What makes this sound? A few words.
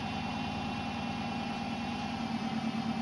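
car engine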